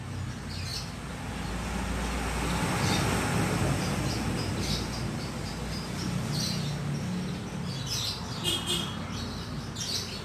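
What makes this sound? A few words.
canary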